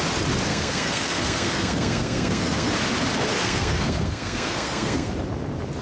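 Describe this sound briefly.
Typhoon eyewall wind with driving rain: a continuous loud rush in gusts, buffeting the microphone.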